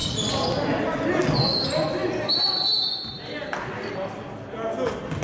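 Basketball game play on a hardwood court: sneakers squeaking in short high streaks, a ball bouncing and players' voices, echoing in a large gym.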